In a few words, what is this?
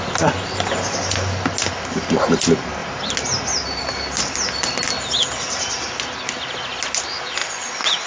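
birds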